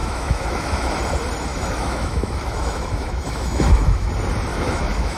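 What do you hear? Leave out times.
Sea waves washing at the shore, with wind buffeting the microphone in uneven low rumbles.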